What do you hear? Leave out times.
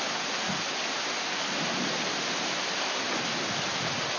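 Steady hiss of rain and wind from a thunderstorm.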